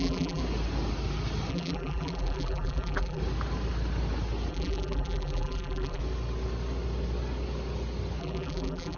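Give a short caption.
Motorcycle engine running while riding along, with wind rushing over the microphone.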